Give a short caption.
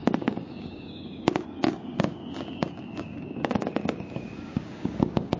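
Wide starmine fireworks barrage: shells launching and bursting in a dense, unbroken string of bangs and crackles.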